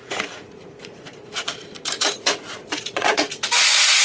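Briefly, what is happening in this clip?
Scattered knocks of boards and a wooden jig being set on a table saw.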